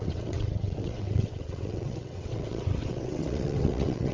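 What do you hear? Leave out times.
Wind rushing over the microphone with the low rumble of a motorcycle riding along a rough dirt road.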